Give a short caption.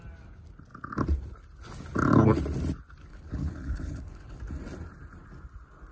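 A sheep bleating in a straw-bedded lambing stall.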